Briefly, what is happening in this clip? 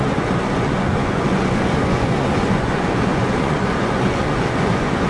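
Steady tyre and wind noise of a car cruising at highway speed, a constant low rumble.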